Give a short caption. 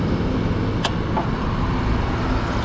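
Steady rolling noise of a fat-tire e-bike's 4-inch-wide tyres humming on asphalt at low speed.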